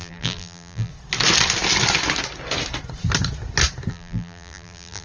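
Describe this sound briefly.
Hands rubbing and smoothing a cotton T-shirt.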